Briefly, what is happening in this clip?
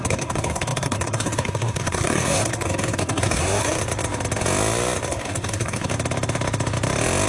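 Peugeot Jetforce scooter's two-stroke engine running through a Tecnigas RS2 expansion-chamber exhaust.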